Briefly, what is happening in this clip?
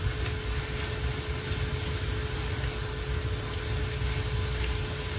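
Grated zucchini sautéing in butter in a frying pan, with a steady soft sizzle as the liquid it has released cooks off, and a silicone spatula now and then stirring and tapping against the pan. A faint steady hum runs underneath.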